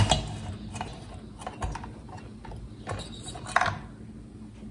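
About half a dozen metal clinks and knocks as the cylinder of a Husqvarna 372 XP two-stroke chainsaw engine is handled, worked loose and lifted off its piston, the sharpest just after the start and near four seconds in, over a faint steady hum.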